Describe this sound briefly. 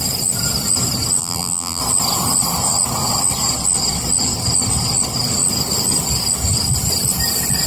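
A steady chorus of insects: a fast, pulsing trill at two high pitches.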